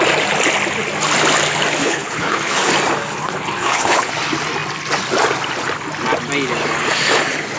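Waterfront ambience: small lake waves lapping against the pier and wind on the microphone, an uneven rushing that swells and dips, with faint voices of people nearby.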